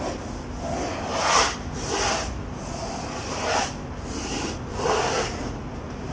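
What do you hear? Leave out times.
Paintbrush scrubbing and dabbing acrylic paint onto a canvas in short, irregular strokes.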